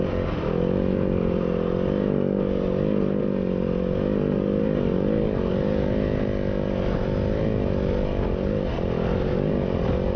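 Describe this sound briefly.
Yamaha WR250F dirt bike's four-stroke single-cylinder engine running steadily while being ridden, its pitch rising and falling with the throttle.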